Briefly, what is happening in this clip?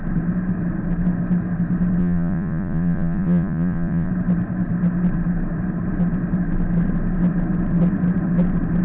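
Steady low hum and rumble of an e-bike being ridden along a street, picked up by a camera mounted on the bike.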